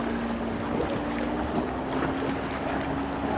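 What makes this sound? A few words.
outboard motor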